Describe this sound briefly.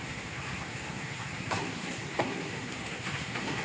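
Steady low background hum and hiss with scattered light clicks and rustles of people eating, handling leaves and food at the table.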